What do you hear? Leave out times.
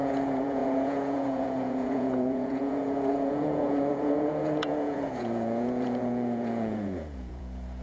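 VAZ 2121 Niva's four-cylinder petrol engine held at high, steady revs while the car ploughs through deep mud, with a few sharp clicks.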